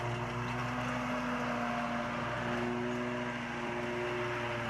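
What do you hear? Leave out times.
Snapper Pro zero-turn riding mower running steadily while mowing grass: a loud, even engine drone with a few steady whining tones above it that shift slightly in pitch as it drives close by.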